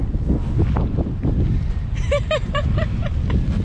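Wind buffeting the microphone: a steady low rumble. A short burst of voices comes about two seconds in.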